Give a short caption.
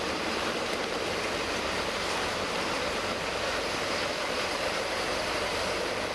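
Valtra T-series tractor's diesel engine running steadily.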